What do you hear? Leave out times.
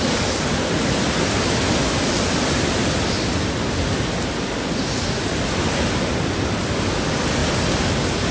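Hurricane wind blowing hard through palms, a continuous rushing noise that swells and eases with the gusts.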